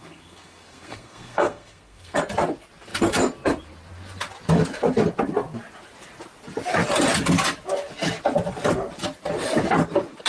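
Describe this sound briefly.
Metal pipe clamps being cranked and adjusted on a glue-up of wooden boards: irregular clicks, rattles and scraping of the clamp screws and jaws, with knocks of wood on wood.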